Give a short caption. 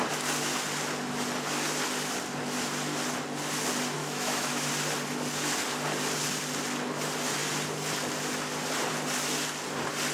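A small boat's motor running steadily at a constant pitch while under way, over the rush of water and wind along the hull.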